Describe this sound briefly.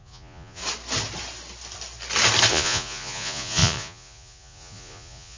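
Plastic produce bags crinkling and rustling as they are handled, in several bursts.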